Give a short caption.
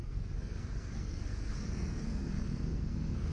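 Motor scooters and a car passing on a narrow town street, heard from a moving vehicle over a steady low rumble of wind and road noise on the microphone.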